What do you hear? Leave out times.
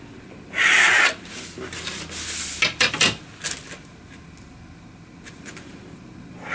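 Pattern drafting on paper: a wooden ruler scraped over the paper and set down with a few sharp taps.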